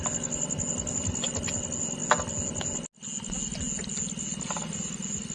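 Night chorus of calling insects and animals: a steady high trill over a fast, even low pulsing. It cuts out briefly about two and a half seconds in.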